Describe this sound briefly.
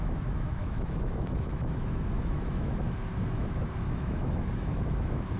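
Wind buffeting a camera microphone on a moving motorcycle, a steady low rumble, with the motorcycle's engine running at cruising speed faintly underneath.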